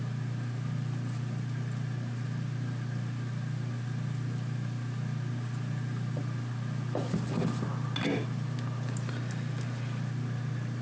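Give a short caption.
A steady low hum while a wire is soldered to an LED strip.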